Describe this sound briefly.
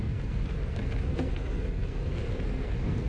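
Wind on a bike-mounted action camera's microphone over the steady rumble of a Scott Addict Gravel bike's tyres rolling on a dirt path, with scattered sharp clicks.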